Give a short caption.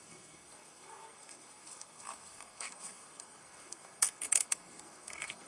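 A plastic zip tie being cinched to hold a queen cage onto a wooden hive frame.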